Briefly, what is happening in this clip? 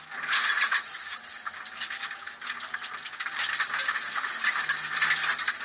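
Inside the cabin of a Suzuki Swift 1600 rally car driven hard: the four-cylinder engine revs up and down through the gears, with constant clicking and rattling from the stripped cabin.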